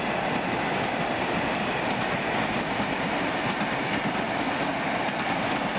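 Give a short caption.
A pair of R class steam locomotives and their carriages rolling past, coasting downhill rather than working hard.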